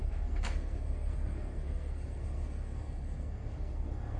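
Houseboat's diesel engine running, a steady low rumble, with a single sharp click about half a second in.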